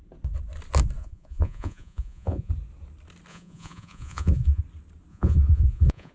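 An acorn squash being cut and pried into halves on a wooden table: a series of knocks, thuds and cracks, the heaviest about a second in and near the end as the halves come apart.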